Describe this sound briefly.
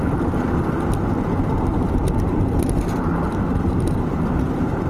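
Steady road noise inside a moving car's cabin: an even low rumble of tyres and engine that does not change.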